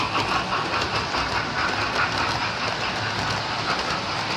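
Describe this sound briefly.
Model railway trains running on the layout's track: a steady mechanical running noise with fast, regular clicking of wheels on the rails.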